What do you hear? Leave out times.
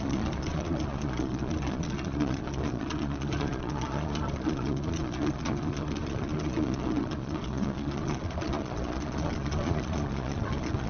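Tractor-drawn cup-chain potato planter running: a dense, steady rattle and clatter from the chain of cups lifting seed potatoes out of the hopper, over the steady running of the tractor's engine.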